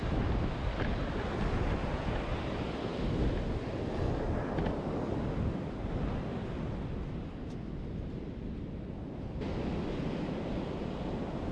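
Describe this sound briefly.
Ocean surf breaking and washing up the beach, with wind buffeting the microphone as a heavy low rumble.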